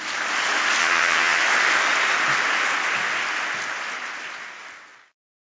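Audience applauding: the applause swells in quickly, holds steady for a few seconds, then fades and cuts off abruptly about four and a half seconds in.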